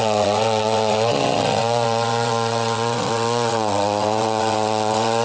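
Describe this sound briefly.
Homelite Super XL 925 two-stroke chainsaw with a governed carburetor running at full throttle and cutting through a log, its engine pitch wavering under load during a test cut while the carburetor is being tuned.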